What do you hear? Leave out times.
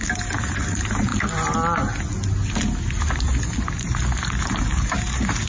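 Stingray pieces frying in hot oil in a pan, a steady sizzle with many small crackles and spatters as a wooden spatula turns them.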